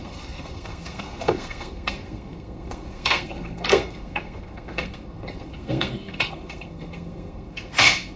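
Scattered knocks and clicks of a mains plug and its cable being handled and pushed into a power strip. One much louder sharp click comes about eight seconds in, with a lighter one just after.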